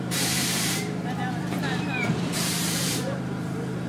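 Swinging boat ride with a steady machine hum underneath and two loud hisses of released air, each about two-thirds of a second long and about two seconds apart, starting and stopping abruptly. Children's voices are faint between the hisses.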